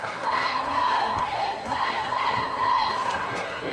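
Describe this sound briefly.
Basketball game ambience in a gym: a ball dribbling and bouncing on the hardwood floor under a steady murmur of crowd and player voices.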